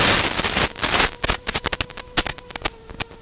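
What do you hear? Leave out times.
Analog FPV video receiver static as the drone's video link breaks up.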